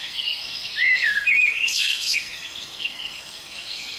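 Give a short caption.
Birdsong.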